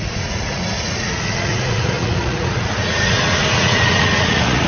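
A hatchback car's engine running and its tyres on snow as it drives off along a snowy street. It makes a steady hiss with a faint whine, growing a little louder.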